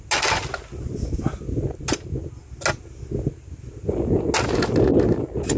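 Spade digging into soil: the blade is pushed in and levered, giving several sharp clicks and knocks and crunching earth, loudest about four and a half seconds in.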